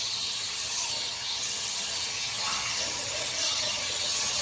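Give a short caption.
TIG (argon) welding arc burning steadily on a pipe joint while the hot pass is laid: an even hiss with a faint hum beneath it.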